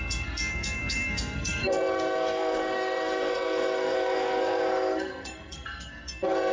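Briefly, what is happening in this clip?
Railroad crossing bell ringing steadily while an approaching Union Pacific freight locomotive sounds its horn in a series of long blasts with short breaks, warning for the grade crossing.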